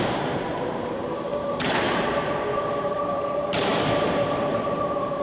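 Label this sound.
marching boots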